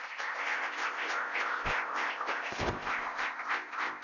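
Audience applauding: dense, steady clapping from many hands, with a couple of louder claps close by around one and a half and two and a half seconds in.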